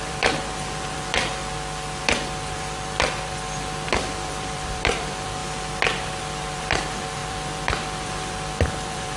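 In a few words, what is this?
footsteps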